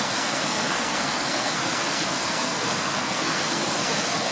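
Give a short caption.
Steady rush of a small waterfall, a stream pouring over rock ledges into white water.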